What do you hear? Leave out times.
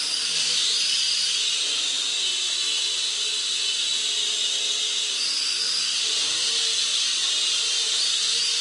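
Whine of a SKRC Q16 mini quadcopter's motors and propellers in flight, wavering up and down in pitch as the throttle changes.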